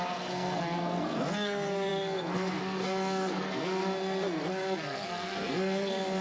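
Small two-stroke youth motocross bike's engine, heard from on board, revving up and dropping back again and again as the throttle is opened and closed.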